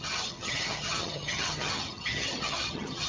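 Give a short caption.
Manual chain hoist being hauled by hand.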